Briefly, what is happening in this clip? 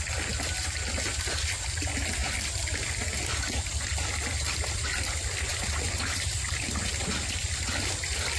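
Water trickling steadily over a low, even rumble.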